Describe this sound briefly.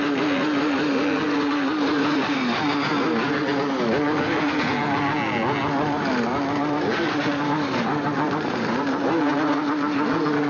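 A pack of two-stroke motorcycle engines running together. One engine's revs repeatedly dip and climb back over the dense mixed noise of the others.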